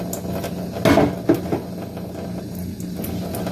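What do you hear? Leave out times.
Kitchen tap running a thin stream into a stainless-steel sink while fruit is cut with a knife over a ceramic bowl, with light clinks of knife and bowl.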